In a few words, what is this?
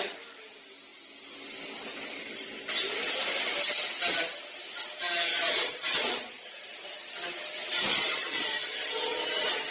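power tool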